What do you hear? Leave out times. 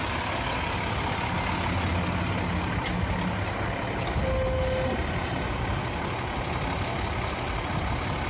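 A fire truck's diesel engine running as the truck pulls out of its garage.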